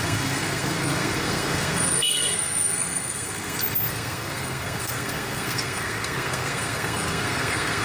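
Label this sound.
traffic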